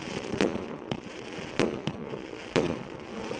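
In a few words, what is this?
firework cake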